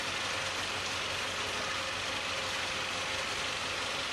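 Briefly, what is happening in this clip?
Tractor engine running steadily, driving a Calderoni FPS55 under-vine rotary tiller through the PTO shaft, with the tiller's rotor head spinning freely in place. The running noise is even and unchanging.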